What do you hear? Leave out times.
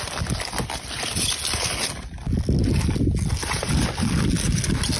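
Gusty wind buffeting the microphone.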